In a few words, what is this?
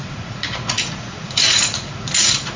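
ratchet wrench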